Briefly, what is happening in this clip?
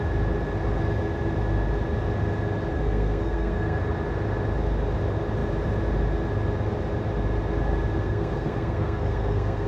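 Boat under way: its engine drones steadily, with a constant whine in it, over the rush of water and wind.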